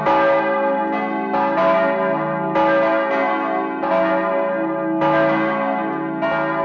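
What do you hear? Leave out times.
Cast-steel church bells by the Bochumer Verein swinging and ringing together in a full peal, heard loud and close from inside the belfry.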